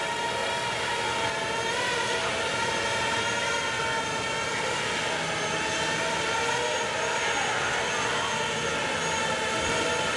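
Small quadcopter drone's motors and propellers whining steadily, several overlapping tones wavering slightly in pitch.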